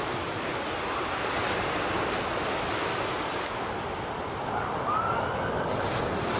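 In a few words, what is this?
surf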